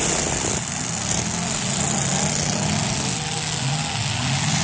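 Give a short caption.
Engines of several full-size demolition derby cars revving up and down again and again as they ram each other, with a few sharp crashes of car on car.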